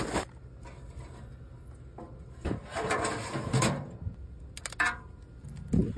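Charcoal briquettes poured from a bag clatter into a perforated steel charcoal basket for about a second. Then come scattered metal clunks and scrapes as the basket of charcoal is handled and seated in the smoker's firebox.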